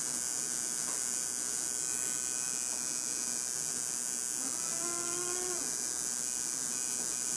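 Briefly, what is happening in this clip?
Coil tattoo machine buzzing steadily as it works the needle into skin.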